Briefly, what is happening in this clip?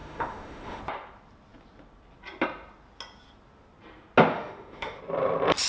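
Objects being set down and moved on a glass-topped coffee table.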